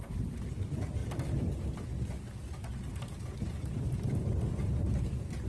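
Thunderstorm: rain falling with a low rumble of thunder that swells twice.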